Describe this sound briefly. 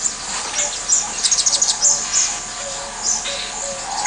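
Bush ambience.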